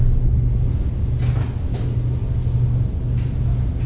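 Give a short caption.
A steady low hum.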